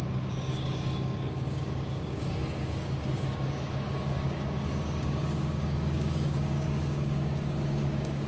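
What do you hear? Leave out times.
Motor vehicle travelling at a steady speed: a continuous low engine drone with road noise.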